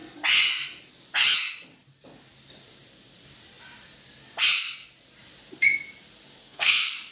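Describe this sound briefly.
Alexandrine parakeet giving five short harsh squawks at uneven intervals, with one brief high whistle-like chirp between the last two.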